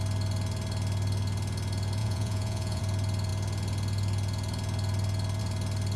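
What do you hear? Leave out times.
Arçelik 8120 PMG front-loading washing machine running in its rinse cycle.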